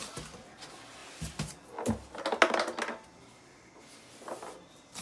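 Hollow plastic base of a Pexmor freestanding punching bag handled in and out of its cardboard box: a few knocks and cardboard scraping, loudest in a cluster of clatter about two to three seconds in.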